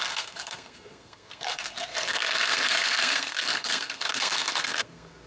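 Blue glass decorative gems poured from a ceramic bowl into the shallow planter top of an essential oil diffuser, clattering against each other. A short spill comes first, then a longer, denser pour starting about one and a half seconds in that stops abruptly about a second before the end.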